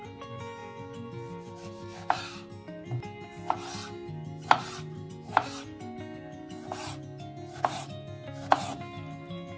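Kitchen knife slicing tomatoes on a wooden cutting board. Each cut ends in a sharp knock of the blade on the board, about seven cuts roughly a second apart, starting about two seconds in.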